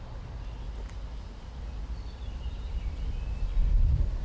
croatian tel and radio building
rubber bands in the wind in front of the Croatian radio, in the framework of UBU workshop